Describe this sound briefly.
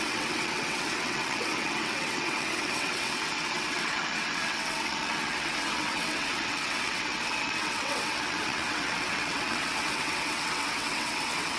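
Large log band saw running steadily and sawing through a log as it is fed along the carriage, a continuous machine noise with a steady high tone over it.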